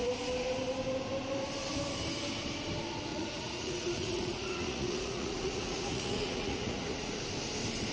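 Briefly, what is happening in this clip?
Electric commuter train pulling out of the station and accelerating away, its motors giving a slowly rising whine over the rumble of the wheels.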